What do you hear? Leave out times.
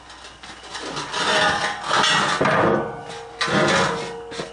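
A welded rectangular steel-tube frame being handled on a steel welding table.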